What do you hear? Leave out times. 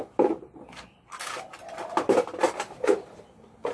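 Small plastic food tubs knocking and clacking together as they are packed into a backpack by hand, with a few sharp knocks and a short scraping rustle between them.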